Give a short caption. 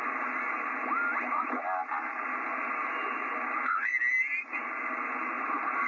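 Receiver audio from an Icom IC-756PRO II HF transceiver as its VFO is tuned up through the 40 m band in lower sideband: steady band hiss, with a few snatches of off-tune signals sliding in pitch as stations are tuned past.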